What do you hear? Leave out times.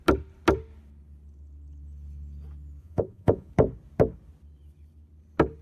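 Hammer nailing the 2x6 boards of a wooden raised garden bed.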